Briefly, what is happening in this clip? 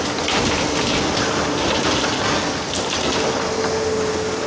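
Liebherr R 946 crawler excavator working: its engine and hydraulics run steadily with tones that shift up and down in pitch.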